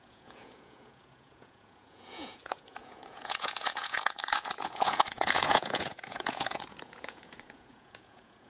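A 2013 Panini Prizm football card pack's wrapper being torn open and crinkled by hand. It is a dense crackling that starts about two seconds in and lasts about four seconds.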